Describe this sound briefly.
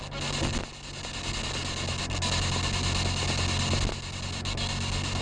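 Spirit box radio sweeping through stations: a steady hiss of radio static, broken by brief dropouts several times, over the low hum of the car driving on the highway.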